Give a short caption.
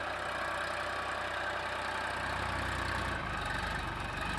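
1973 John Deere 301 tractor's engine running steadily as the tractor is driven around.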